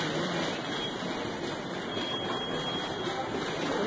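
Steady background noise of a store, a hiss-like hubbub with faint voices; a faint high tone sounds for about a second, a little past one and a half seconds in.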